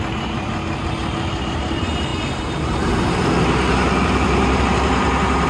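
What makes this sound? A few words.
bus engine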